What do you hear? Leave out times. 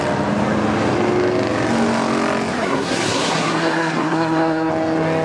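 A pack of stock cars racing on a paved oval, many engines running hard at once in overlapping drones whose pitches rise and fall as the cars pass.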